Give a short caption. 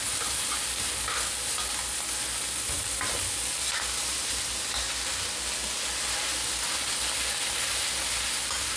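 Fried rice sizzling in a stainless steel wok while a stainless steel spatula stirs and scrapes it, with frequent short clinks of metal on metal.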